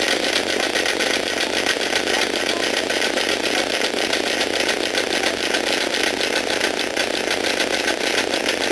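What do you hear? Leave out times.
Small electric motor driving a Lego Technic robot, its plastic gears rattling and buzzing steadily as it runs.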